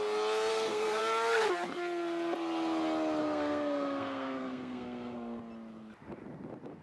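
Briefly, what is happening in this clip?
Sport motorcycle engine at high revs passing close by.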